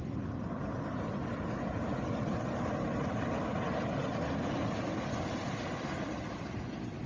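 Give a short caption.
Ocean surf breaking on a sandy beach.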